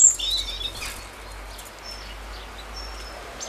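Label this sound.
songbird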